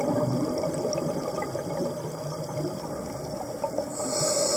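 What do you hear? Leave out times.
Scuba diver breathing through a regulator underwater. Each breath is a short hiss on the inhale.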